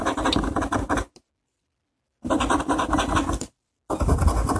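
A coin scratching the coating off a scratch-off lottery ticket in rapid back-and-forth strokes, in three short spells broken by two brief pauses.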